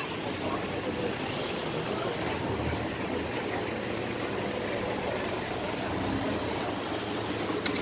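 Busy street ambience: steady traffic noise with a low engine rumble, and a few sharp clicks near the end.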